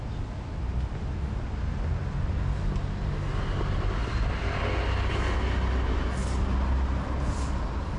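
A motor vehicle passing on the street, swelling to its loudest a little past the middle with a slight drop in pitch, then fading, over a steady low rumble of street traffic.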